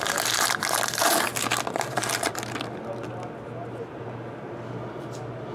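Foil wrapper of a trading-card pack crinkling and tearing as it is opened by hand, loud for about three seconds, then dying down to a few faint clicks as the cards are handled.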